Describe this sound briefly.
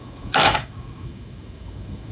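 Clear plastic blister pack being pried open and handled.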